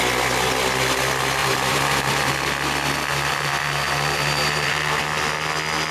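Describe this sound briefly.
Yamaha Genesis RX1 143 hp four-cylinder four-stroke snowmobile engine, converted to power a gyroplane, running steadily and driving its pusher propeller.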